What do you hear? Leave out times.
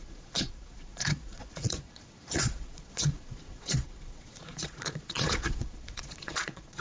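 Crunchy slime being mixed and squeezed by hand in a bowl.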